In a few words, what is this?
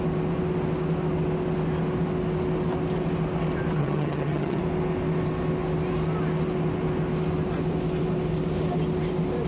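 airliner cabin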